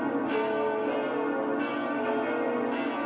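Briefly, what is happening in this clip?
Church bells ringing.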